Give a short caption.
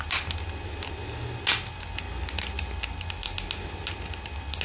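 Small hard-plastic toy parts clicking and rubbing as they are handled and pushed together: a figure's plastic key-and-gun accessory being worked into its hand. Scattered light ticks.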